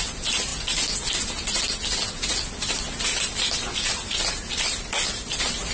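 Whole raw artichokes handled and rubbed close to the microphone, their stiff leaves making a faint, irregular crackling and ticking, with one sharper click about five seconds in.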